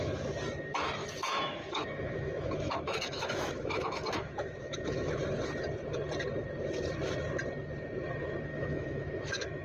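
Clinks and knocks of a freshly cast lead weight and metal tools against a steel plate, with rubbing as heavy work gloves pick the casting up and turn it, over a steady background hum. The sharpest knocks come about half a second in and again around two and a half to three and a half seconds in, with one more near the end.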